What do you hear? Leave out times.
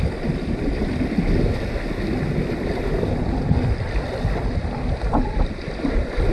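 Wind buffeting the microphone and water washing along the hull of a small sailboat under way, a steady low rumble.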